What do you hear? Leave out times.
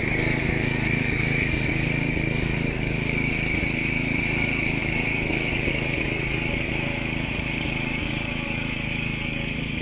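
Riding lawn mower engine running steadily, slowly fading as the mower moves away.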